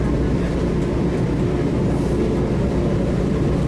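Taipei Metro Wenhu Line Innovia APM 256 train standing at a station platform, giving a steady hum and rumble that does not change.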